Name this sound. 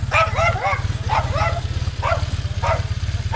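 dog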